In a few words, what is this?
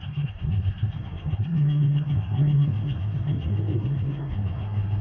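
engine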